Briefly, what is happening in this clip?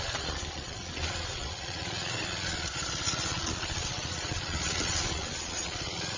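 Motorcycle engine running at low speed over a rough dirt track, its revs rising and falling again and again, with a few short clicks and rattles.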